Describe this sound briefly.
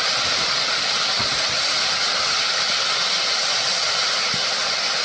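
Flour-coated chicken livers deep-frying in hot oil.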